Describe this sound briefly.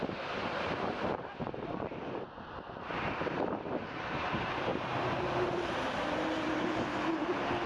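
Boeing 787-8 Dreamliner on final approach and landing, its jet engines making a steady, loud rumble mixed with wind on the microphone and passing road traffic. The sound is broken by a few abrupt cuts.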